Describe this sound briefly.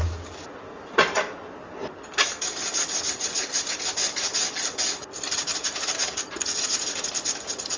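A head of cabbage shredded on a handheld slicer: a long run of quick, repeated rasping strokes.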